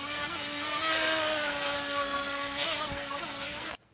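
SGILE Pentium RC racing speedboat's small electric motor running at speed: a steady high whine with the hiss of water spray, its pitch wavering slightly. It cuts off suddenly about four seconds in.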